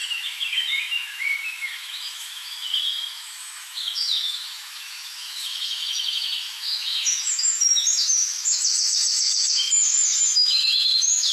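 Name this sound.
bird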